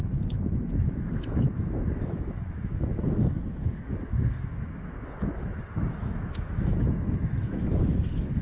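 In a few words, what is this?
wind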